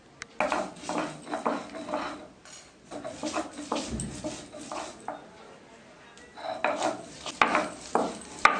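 Metal pots, dishes and utensils clattering as they are handled, in a series of knocks and scrapes with a short lull about five and a half seconds in.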